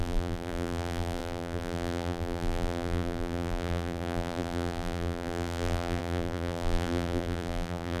Sint-Jans-Molenbeek, Belgium - Rain on skylight, vacuuming indoors
We were having coffee downstairs when a massive thunderstorm struck outside. I put the recorder under the skylight and it recorded the last moments of the downpour, mixed with the sounds of the building being cleaned with a vacuum cleaner. The FoAM space being cleaned inside and out. Recorded just with EDIROL R-09 recorder.
België - Belgique - Belgien, European Union, 19 June 2013